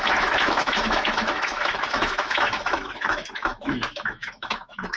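Audience applause, dense at first, then thinning to scattered separate claps from about three seconds in.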